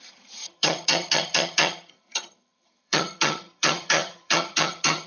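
Hammer blows on a split steel tube handle, closing up its slit: five quick, ringing metal-on-metal strikes, a short break, then about ten more at roughly four a second.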